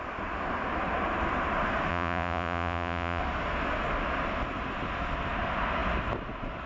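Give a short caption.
Boeing 747-8 freighter's four GEnx-2B turbofan engines, heard as a loud, steady jet roar as the aircraft rolls down the runway after touchdown.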